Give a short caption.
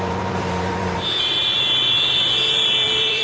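Race motor vehicles running steadily alongside the cyclists.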